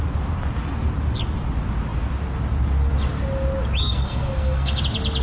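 Small birds chirping: a few short, high calls spread out, then a quick trill of about seven notes near the end, over a steady low background rumble.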